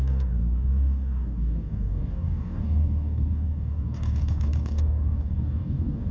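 A car engine running at idle, a low steady hum throughout. About four seconds in, a camera shutter fires a rapid burst of about eight clicks, from a Canon EOS R.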